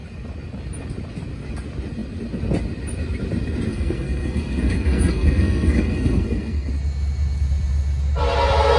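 Freight tank cars rolling past on the rails with an occasional clank, the sound fading as the last car goes by. About eight and a half seconds in, an approaching locomotive starts sounding its horn, a loud held chord.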